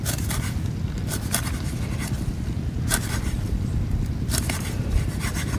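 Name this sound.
cleaver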